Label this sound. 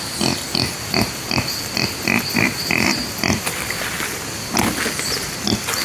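pig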